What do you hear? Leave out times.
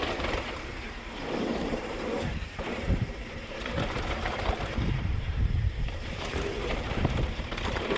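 Yeti mountain bike riding down a rough dirt trail: tyres grinding over dirt and stones, with frequent knocks and rattles from the bike over bumps. Wind rushes over the microphone the whole time.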